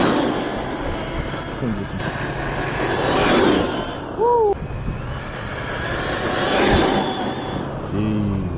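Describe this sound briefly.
Tekno MT410 electric RC monster truck driving hard on dirt, its brushless motor whining and revving up and down in sweeps.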